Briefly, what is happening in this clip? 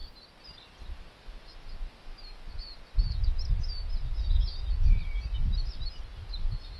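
Outdoor ambience of small birds calling faintly in the background.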